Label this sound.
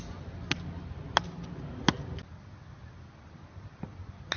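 golf club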